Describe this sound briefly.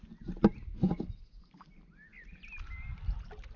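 A few sharp knocks and low thumps, with birds chirping in the background.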